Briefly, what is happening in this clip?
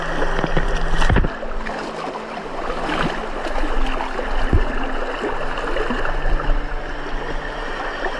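Steady rushing of water over a shallow stream riffle.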